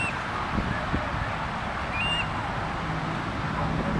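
Birds calling: a few short, high whistled notes over a steady outdoor hiss, with a low steady hum coming in about halfway through.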